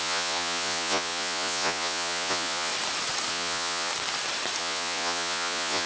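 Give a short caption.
Steady hiss of rain and water, with scattered sharp drips or clicks.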